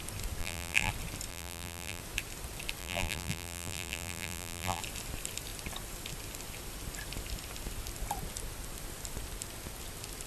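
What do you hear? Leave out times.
Underwater ambience: a steady hiss with scattered clicks and crackles and a few short gurgles of water and bubbles.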